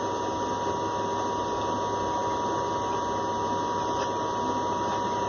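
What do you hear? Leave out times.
Steady machine-like whirring noise with a constant high-pitched tone, and a few faint clicks.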